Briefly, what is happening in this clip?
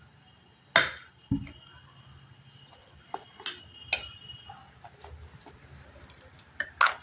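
Metal spoon clinking and scraping against a stainless steel bowl while batter for beguni is whisked with water: a series of irregular sharp clinks.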